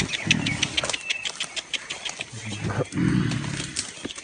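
Mountain gorilla giving two low grunts, a short one near the start and a longer, louder one about three seconds in, over rustling foliage and clicks of the camera being handled.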